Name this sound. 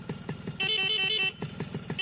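motorcycle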